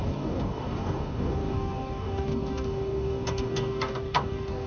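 A steady low mechanical rumble with a steady hum that comes in about one and a half seconds in. A few sharp clicks about three and a half to four and a half seconds in come from the battery charger and its plug being handled against the metal panel frame.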